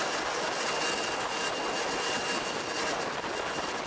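Tractor engine and a rear-mounted Kobashi XRS751 levee-plastering machine running while it works soil, a loud steady mechanical noise with a thin steady high whine over it.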